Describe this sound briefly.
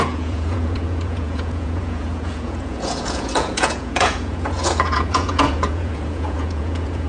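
Plastic pluggable power terminal-block connectors being handled and pushed onto the circuit boards of two Rio Express G308 radio I/O modules.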